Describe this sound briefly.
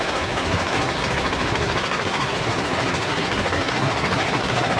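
Helicopter noise heard from inside the cabin.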